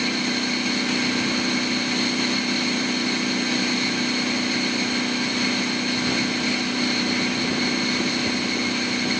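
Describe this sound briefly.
Steady drone and whine of an MV-22 Osprey's turbine engines running, with several held tones.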